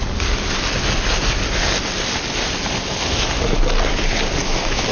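Packaging rustling as a small boxed motorcycle part, an aluminium fluid reservoir, is handled and unwrapped, with a few sharper crackles.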